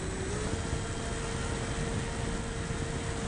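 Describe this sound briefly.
An FPV model airplane's motor and propeller give a steady whine over heavy wind rush.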